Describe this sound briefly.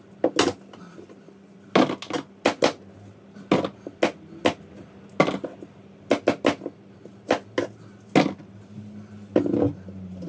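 A kitchen knife slicing apples on a cutting board.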